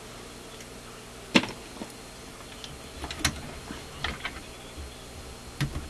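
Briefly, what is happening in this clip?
Scattered clicks and knocks of a coaxial cable and its connectors being handled and hooked up.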